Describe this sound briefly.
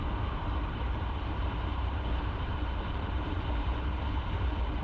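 Motorcycle running at a steady cruise, its engine note even with a constant low rumble, no revving or gear changes.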